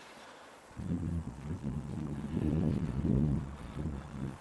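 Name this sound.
wind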